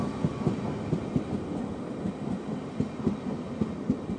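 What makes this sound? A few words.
train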